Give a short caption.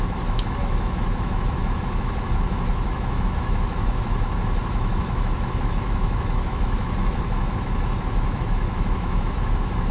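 Articulated city bus idling alongside in stopped traffic, a steady low engine drone.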